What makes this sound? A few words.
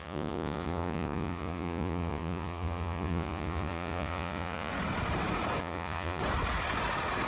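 truck engine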